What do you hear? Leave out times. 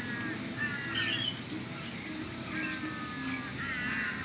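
Wild birds calling: short chirping notes repeated in small groups, over a low steady hum.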